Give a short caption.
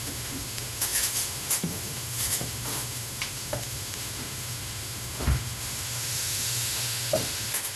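Food sizzling on a steel teppan griddle, with metal spatulas clicking and scraping on the plate.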